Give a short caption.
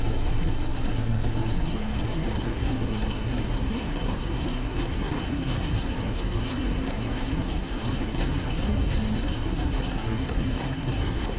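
K'nex plastic model four-cylinder engine running: its plastic gears, rods and connectors click and clatter in a rapid, even rhythm, over a steady high-pitched tone and a low hum.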